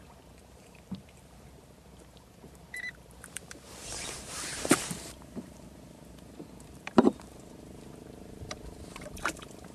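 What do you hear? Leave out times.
Handling noise aboard a small fishing boat: scattered clicks and knocks over a faint steady hum.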